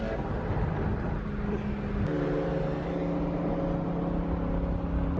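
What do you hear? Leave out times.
Car engine pulling under acceleration, heard from inside the cabin over road noise.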